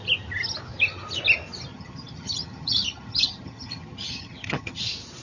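Small garden birds chirping: many short, high chirps scattered through, with one sharp click a little before the end.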